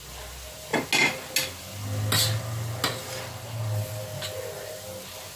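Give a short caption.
A utensil clinking and scraping against a stainless steel skillet as diced pork is stirred.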